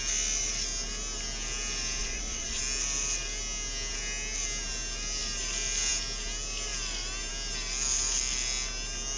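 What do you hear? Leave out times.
Cheap USB-rechargeable mini rotary electric shaver running against facial stubble, a steady buzz whose pitch wavers slightly as it is pressed to the skin. It is barely cutting the whiskers.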